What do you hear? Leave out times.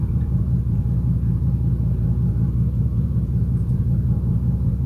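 A steady low rumble with a faint hum in it, unchanging throughout.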